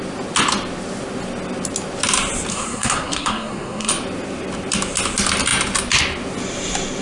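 Computer keyboard being typed on in short, irregular keystrokes as a password is entered, with scattered clicks, the sharpest about six seconds in, over a faint steady hum.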